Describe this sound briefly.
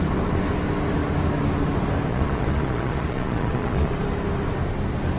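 Van engine heard from inside the cab, pulling hard.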